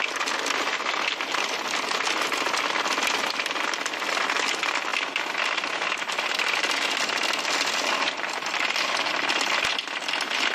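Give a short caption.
Several Hexbug Nano vibrating robot bugs buzzing and skittering across a hard plastic arena: a steady, dense rattle of many tiny ticks.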